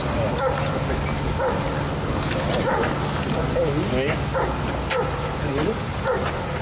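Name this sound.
dog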